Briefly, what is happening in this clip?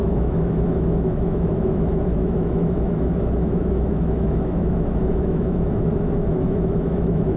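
Steady running noise of a car cruising at expressway speed: a continuous rumble of tyres and engine with a constant low hum and no changes.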